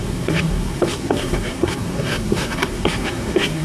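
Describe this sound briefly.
Soft pastel stick scratching across the painting surface in short, repeated strokes, with light ticks each time the stick meets the surface. A low steady hum runs underneath.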